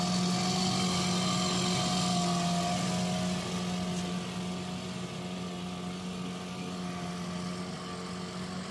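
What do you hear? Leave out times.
8 hp Evinrude two-stroke outboard motor running steadily in a test barrel. It runs smoothly with a new fuel pump fitted, after a split fuel-pump diaphragm had been flooding the crankcase and wetting the spark plug.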